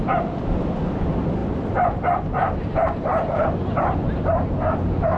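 A dog barking: two barks near the start, then a quick run of about a dozen barks, about three a second, over the steady noise of ocean surf.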